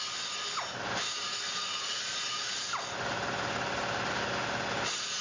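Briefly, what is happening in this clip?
High-speed die grinder running a rotary bit inside a big-block Chevy cylinder head's exhaust port, cutting away port metal in a continuous high whine whose pitch wavers as the bit loads and unloads.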